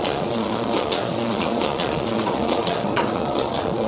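Two-colour offset printing machine for non-woven bags running, its inked rollers turning with a steady hiss and frequent sharp clicks, about two or three a second.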